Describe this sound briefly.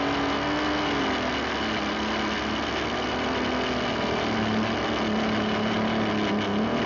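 Biplane's piston engine and propeller droning steadily in flight, the pitch dipping and rising a few times.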